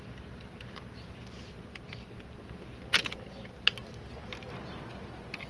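Plastic wire-harness connectors being unplugged from a Korting washing machine's control board: a few sharp clicks, the loudest about two and a half seconds in and another a moment later, with fainter ticks of plastic handling between them.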